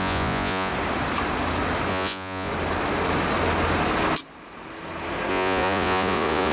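Hands handling the wiring and bulb plug of a truck's H4 headlight, giving small clicks, with a sharp click about two seconds in and a louder one about four seconds in. A steady low hum and hiss runs underneath.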